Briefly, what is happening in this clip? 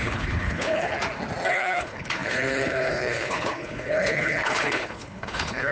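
A flock of ewes and lambs bleating continuously, many wavering calls overlapping, with a few knocks and clatters.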